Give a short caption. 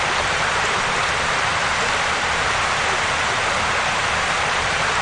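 Shallow, fast river current rushing over a stony bed, heard close to the water.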